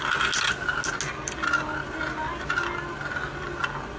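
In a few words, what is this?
marbles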